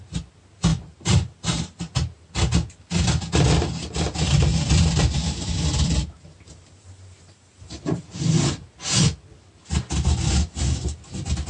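A hand-held edge-banding trimmer is drawn along the edge of a particleboard shelf, its blade shaving off the overhanging iron-on edge banding with a dry scraping. It gives a few short strokes at first, then a longer continuous scrape, a brief pause, and more scraping strokes near the end.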